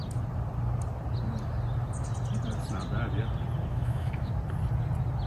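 Birds chirping in short, scattered high calls over a steady low rumble of outdoor background noise.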